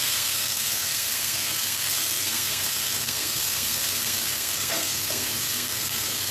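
Diced potatoes frying in hot oil in a kadai, giving a steady sizzle, with a metal spatula stirring them at first.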